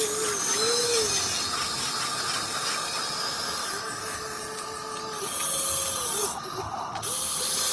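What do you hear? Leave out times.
Electric motors and gearboxes of a radio-controlled toy excavator whining and chattering as it works its arm and bucket in sand and swings.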